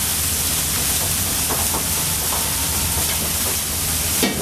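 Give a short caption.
Vegetables sizzling in a wok over a high gas flame while a metal ladle stirs them, the ladle knocking sharply against the wok a handful of times at uneven intervals. A steady low hum runs underneath.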